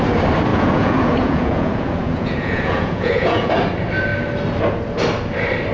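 A man breathing hard and straining with short grunts as he struggles through his last push-up, exhausted after ninety-nine. A long breathy rush fills the first couple of seconds, then several short strained sounds follow.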